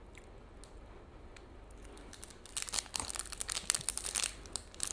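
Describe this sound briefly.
Crinkly wrapper of a Hanuta hazelnut wafer being handled and torn open by hand.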